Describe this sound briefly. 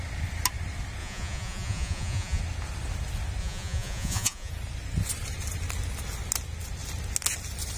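Plastic mulch sheet crinkling and crackling as a hot, charcoal-filled metal can is worked over it to burn planting holes.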